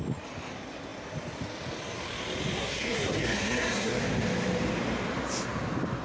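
White flatbed light truck driving past close by: its engine and tyre noise swell to a peak about three and a half seconds in, with a faint steady engine hum, then fade as it goes by.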